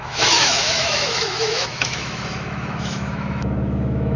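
Electric motor of a roof-window blind humming steadily as the blind opens, getting louder about three and a half seconds in. A loud rushing hiss with a wavering whine runs from about half a second to two seconds in.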